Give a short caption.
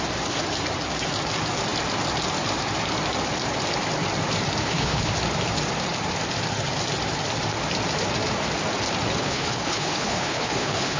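Heavy rain falling steadily, a dense even hiss of drops splashing onto pavement, grass and standing water.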